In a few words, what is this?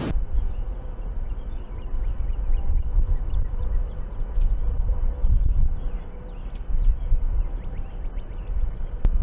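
wind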